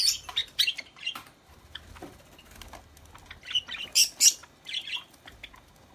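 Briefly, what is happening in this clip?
Pet Java sparrows chirping.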